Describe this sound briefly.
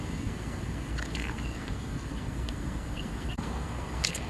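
Baby macaque sucking milk from a feeding bottle: a few short smacking clicks and soft gurgles over steady low background noise.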